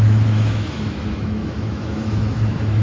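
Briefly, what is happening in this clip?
Double-stack intermodal freight train rolling past close by: a steady rumble of wheels on the rails.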